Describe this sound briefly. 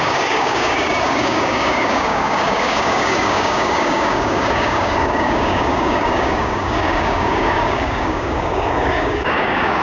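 Boeing KC-767A tankers' twin General Electric CF6 turbofans at climb power on departure: a loud, steady jet rumble with a thin high whine sliding slowly down in pitch as each tanker passes. The sound changes abruptly a few times where passes by different tankers are joined.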